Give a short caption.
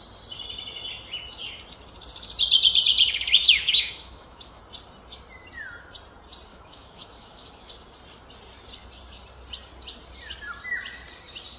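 Birds chirping and calling.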